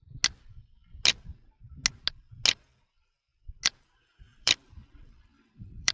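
Computer mouse clicking: about eight sharp, separate clicks at uneven intervals, with a low rumble between them.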